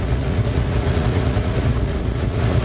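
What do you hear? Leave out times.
Motorboat engine running steadily at cruising speed, a constant low hum, under a rush of water and wind as the hull planes.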